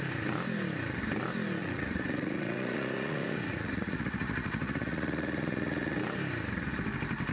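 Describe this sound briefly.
Kawasaki Z650 parallel-twin engine running through an IXIL L3XB exhaust, idling and revved up and down in repeated short blips with the baffles fitted.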